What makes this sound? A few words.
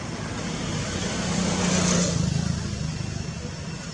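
vehicle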